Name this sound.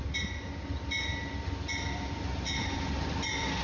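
passenger train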